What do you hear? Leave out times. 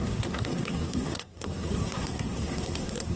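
A metal pot set onto the steel top of a wood stove, with a few clinks and glove rustle.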